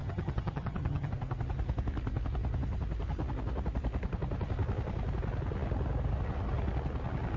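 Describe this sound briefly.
Quadcopter drone's propellers whirring steadily, with a fast even pulsing.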